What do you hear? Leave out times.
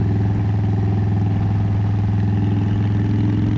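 Cruiser motorcycle's engine and exhaust running steadily while riding at town speed, heard close up from the rear of the bike; the engine note briefly shifts a few times.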